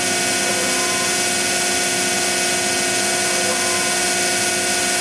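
ShopBot PRSalpha CNC router's ATC spindle running, with a steady whine of several constant tones over an even rushing noise, while it cuts pocket holes in a plywood sheet.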